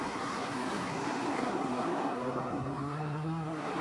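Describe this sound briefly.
Town-centre road traffic: cars and buses passing at close range.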